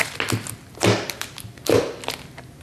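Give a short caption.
Hand squeezing and pressing thick slime against a countertop: irregular sticky crackles and pops as the slime is squashed and pulled apart.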